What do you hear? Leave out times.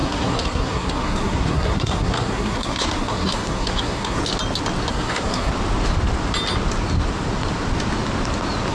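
Wind and rain of a hurricane making a steady rushing noise, with scattered sharp ticks and taps throughout.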